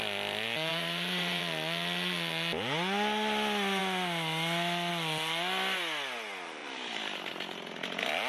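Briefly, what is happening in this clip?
Stihl two-stroke chainsaw cutting into a tree stump at high revs, its engine pitch wavering as the chain bites the wood.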